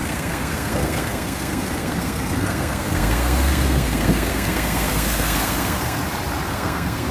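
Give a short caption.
Car driving through rain-flooded streets: a steady wash of tyres through standing water and rain, with road traffic noise.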